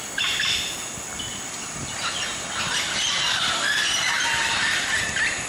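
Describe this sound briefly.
Scarlet macaws calling in repeated bursts of short calls.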